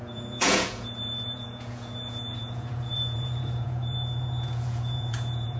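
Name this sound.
fire alarm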